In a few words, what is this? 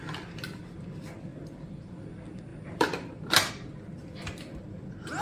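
vacuum cleaner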